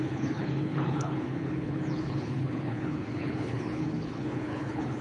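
Steady low hum of distant machinery or traffic, with a few faint high chirps.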